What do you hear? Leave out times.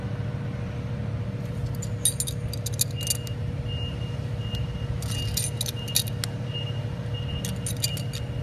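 Steady low shop rumble with a constant hum throughout.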